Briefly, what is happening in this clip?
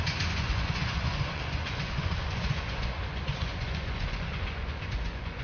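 SU46 diesel locomotive hauling a passenger train, its engine running with a heavy low rumble as it approaches and passes.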